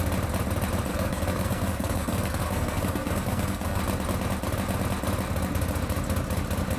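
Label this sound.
UTV engine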